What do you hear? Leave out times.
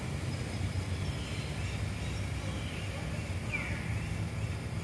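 Outdoor ambience.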